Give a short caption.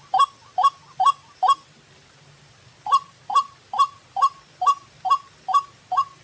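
White-breasted waterhen calling.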